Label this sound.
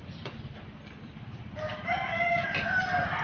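rooster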